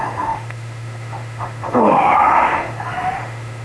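A man's long breathy sigh of relief, under a second long, about two seconds in, over the steady low hum of an old radio recording.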